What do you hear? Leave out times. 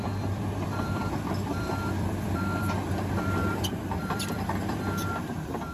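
Komatsu D85EX crawler bulldozer's diesel engine working under load.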